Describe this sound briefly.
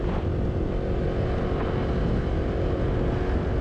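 Wind buffeting the microphone of a moving scooter, over the scooter's motor running as a faint hum that drifts slowly in pitch.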